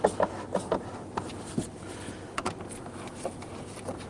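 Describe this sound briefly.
Flathead screwdriver turning the screw of a worm-gear hose clamp on a rubber air intake tube.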